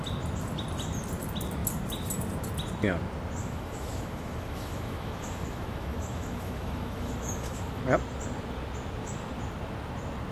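A small bird calling with short high chirps, about two a second, over a steady low outdoor rumble.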